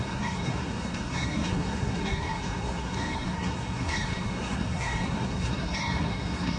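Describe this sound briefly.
Union Pacific diesel locomotive running slowly past at close range with a steady low engine rumble, leading a train of freight cars.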